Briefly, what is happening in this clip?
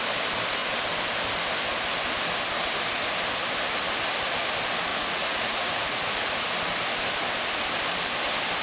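Waterfall plunging over a rock ledge into a pool after heavy rain.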